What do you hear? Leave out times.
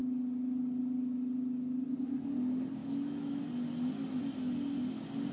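Interior drone of a Wright Volvo Urban Eclipse bus (Volvo B7RLE) on the move.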